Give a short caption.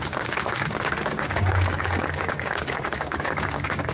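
A crowd applauding, with many dense, irregular hand claps.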